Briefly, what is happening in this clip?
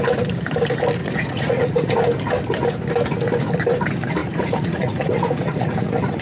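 Four-week-old Belgian Malinois puppies eating softened wet food from a stainless steel bowl: continual chewing and lapping with many small, irregular clicks.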